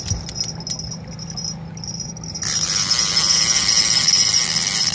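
Steady high-pitched chirring of night insects, with a low steady hum underneath. The chirring thins out about a second in and comes back stronger at about two and a half seconds.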